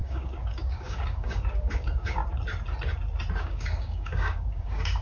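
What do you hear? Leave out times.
A person slurping and chewing noodles close to the microphone: faint, irregular wet mouth clicks.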